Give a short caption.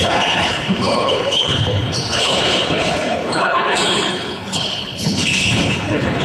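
Volleyball being struck and hitting the floor in a rally: repeated sharp hand-on-ball slaps and thuds, with players' shouted calls, echoing in a gymnasium.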